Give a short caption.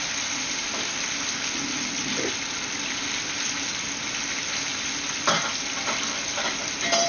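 Flour-dredged chicken deep-frying in a saucepan of hot oil: a steady, dense sizzle and bubbling.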